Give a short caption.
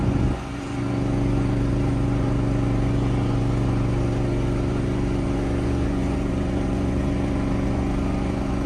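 Motor of a small ride-on calf milk-feeding cart running steadily.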